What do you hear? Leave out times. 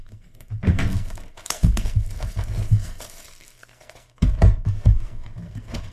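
Plastic wrapping on a trading-card box and its packs being torn open and crumpled, in irregular bursts of crinkling.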